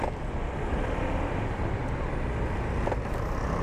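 Wind rumble on the microphone over a Honda PCX 160 scooter's single-cylinder engine running at road speed. Two brief tones sound about three seconds apart.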